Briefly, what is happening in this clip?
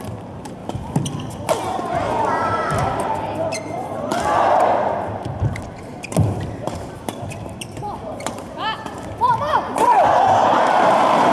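Badminton rally: sharp racket strikes on a shuttlecock at irregular intervals, heard in a large hall.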